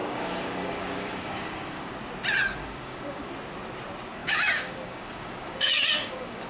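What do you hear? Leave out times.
Gulls calling from a flock in flight.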